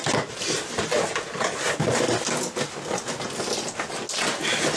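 A cardboard parcel box being opened and its packed contents handled: rustling with many small clicks and knocks.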